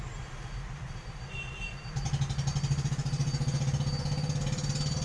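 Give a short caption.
A motor vehicle engine running steadily.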